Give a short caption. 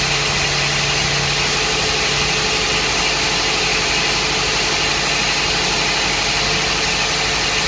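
Toyota Echo's 1.5-litre four-cylinder engine idling steadily, with a strong, even hiss like rushing air over the engine hum. The owner cannot place the hiss and doubts that the intake alone could be that loud.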